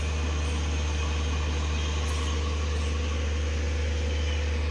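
Indian Railways locomotive, just coupled to the train, running at a standstill with a steady, loud low drone.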